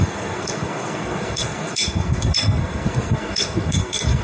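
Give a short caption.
Metal spoon clinking and scraping against a small glass cup as set mango jelly is spooned into it: about nine light, irregular clinks over soft dull bumps.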